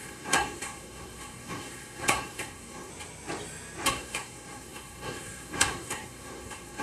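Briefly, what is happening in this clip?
Stanley SV two-cylinder steam car engine turning slowly on compressed air: rhythmic puffs of exhaust air over a steady hiss, with mechanical knocking.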